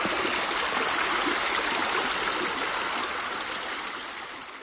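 Steady running, splashing water like a stream or pool water feature, starting abruptly and fading out over the last second or so.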